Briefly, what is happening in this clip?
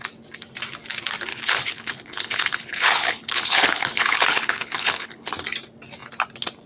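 Crimped foil wrapper of a 2019 Topps Pro Debut baseball card pack being torn open and crinkled by hand.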